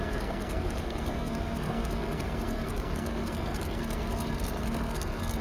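Car rolling slowly, heard from inside the cabin: a steady low engine and road noise, with a steady hum that comes in about half a second in and a light patter of tyres on the road surface.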